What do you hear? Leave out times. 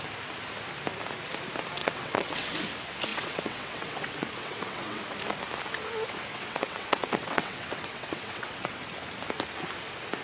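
Light rain falling on forest leaves.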